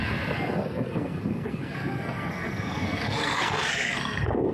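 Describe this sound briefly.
Steady rumble of travelling in a moving vehicle along a paved road, with wind buffeting the microphone.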